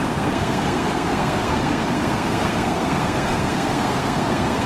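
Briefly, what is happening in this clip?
Waterfall plunging through a narrow rock gorge into a churning pool: a loud, steady rush of water.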